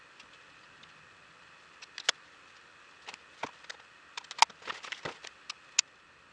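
Irregular small clicks and taps of makeup items being handled during a makeup application, bunched between about one and a half and five and a half seconds in, over a faint steady hiss.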